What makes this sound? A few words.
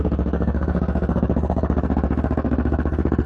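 motorcycle engine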